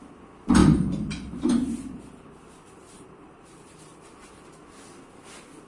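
A bar loaded with about 405 kg of iron plates clunks heavily twice, about a second apart, as it is lifted an inch off stacked tyres and set back down; the first clunk is the loudest.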